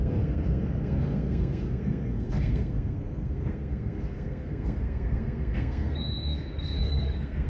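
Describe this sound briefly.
Moderus Alfa low-floor tram running on its rails: a steady low rumble with a few sharp knocks and a faint whine rising slowly in pitch.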